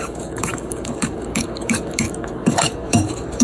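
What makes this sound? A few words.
kitchen utensils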